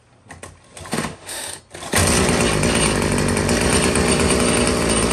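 Bolens string-trimmer engine, off its trimmer, being pull-started: a few short scraping pulls, then about two seconds in it catches and runs loud and steady.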